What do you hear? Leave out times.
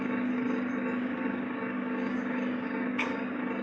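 Electric potter's wheel motor humming steadily as it spins, a constant drone of several held tones.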